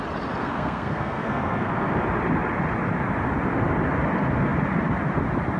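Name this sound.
vehicle noise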